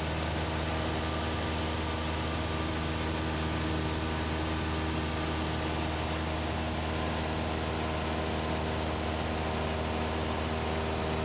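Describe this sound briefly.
Light aircraft's piston engine and propeller droning steadily inside the cockpit, holding an even note in cruise flight.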